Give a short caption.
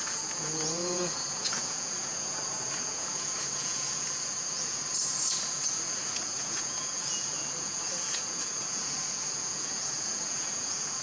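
Steady forest insect chorus, a continuous high-pitched buzzing.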